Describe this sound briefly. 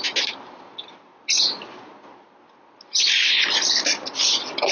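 Small birds chirping in short, high calls.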